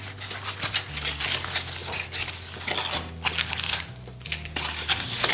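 Small cardboard box being unpacked by hand: rustling and scraping of the cardboard, with small hard parts clicking and clinking as they are taken out and set on the tabletop.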